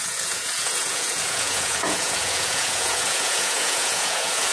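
Hot oil in a kadhai sizzling steadily as freshly washed, finely chopped fenugreek leaves are tipped in on top of frying potatoes, with a single light knock about two seconds in.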